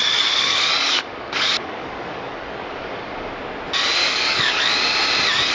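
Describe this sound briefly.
Power drill boring a taphole into a sugar maple trunk.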